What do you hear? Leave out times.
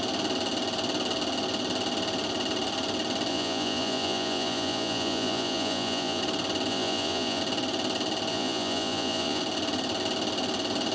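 Steady mechanical whir with hiss, even and unchanging throughout.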